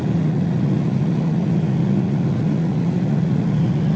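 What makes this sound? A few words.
aircraft engine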